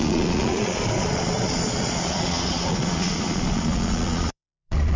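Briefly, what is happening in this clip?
Diesel city buses running and pulling away from stops, engines rising in pitch as they accelerate, with a short air-brake hiss. The sound breaks off in several brief silences where separate recordings are cut together.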